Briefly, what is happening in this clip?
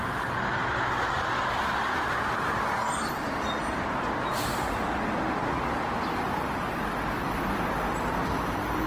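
Street traffic noise.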